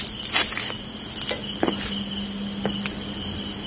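Night insects, crickets among them, chirring steadily in high thin tones. Two short rustling noises come in the first second.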